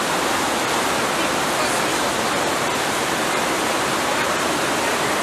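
Steady, even rushing of flowing water, unbroken and without distinct splashes.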